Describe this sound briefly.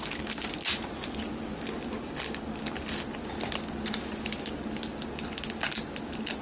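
Clear plastic bag crinkling and crackling as it is handled.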